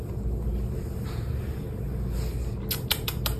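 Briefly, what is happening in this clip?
Domestic cat purring steadily, a low continuous rumble, while its head and neck are scratched.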